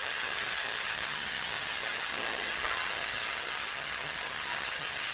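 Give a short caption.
Standing steam locomotive hissing steadily as steam escapes while it waits at rest.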